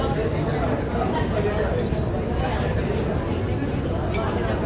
Busy Dinner in the Street Conversation sounds in Lisbon Portugal
Recorded this from my 2nd floor balcony in Lisbon, Portugal. It closely overlooked a small street in which restaurants had set up outside dining. Many people were out this evening, eating, talking and laughing.
Dinner, night, conversation, Lisbon, nighttime, balcony, outside, laughing, plates, Portugal, talking, busy, street, silverware